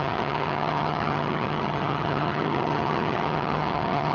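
Steady hum of road traffic from a nearby busy road.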